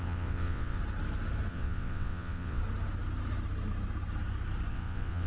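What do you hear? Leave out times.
JCB backhoe loader's diesel engine running steadily at idle.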